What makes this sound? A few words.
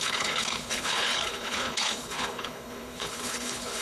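metal rods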